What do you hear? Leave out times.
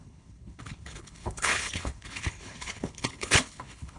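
Sandpaper rubbed by hand over a dried patch of filler, 120 grit to start. Some faint scrapes and handling come first.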